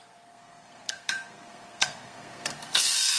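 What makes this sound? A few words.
power driver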